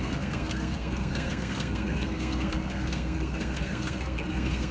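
Slot cars' small electric motors whirring steadily as the cars run around a plastic track, with occasional light clicks.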